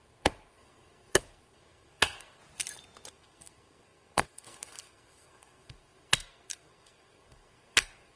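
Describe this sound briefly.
A hatchet chopping into an upright wooden post.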